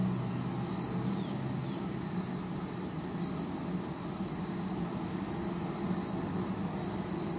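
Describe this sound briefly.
Steady hum of distant city traffic picked up through a sound mirror, a parabolic listening device, with a constant thin high whine running above the rumble.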